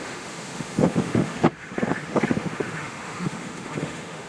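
Storm wind gusting and buffeting the microphone, with a constant rush of wind and driving rain and irregular loud thumps, thickest in the middle.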